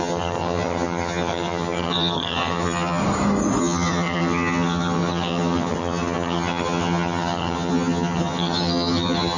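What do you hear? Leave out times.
Small songbirds chirping and twittering: scattered single chirps.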